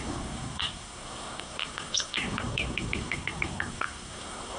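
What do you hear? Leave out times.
Young male budgerigar chattering close up: a busy run of sharp clicks and short chirps.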